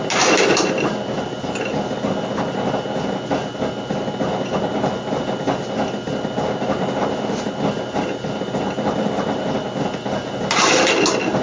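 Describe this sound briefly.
Craftex wood lathe running at reduced speed, spinning a spindle blank with square sections: a steady mechanical hum and whir.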